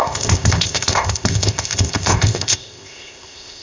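A large kitchen knife chopping quickly through white radish onto a wooden cutting board: a rapid run of sharp knocks, several a second, that stops a little before three seconds in.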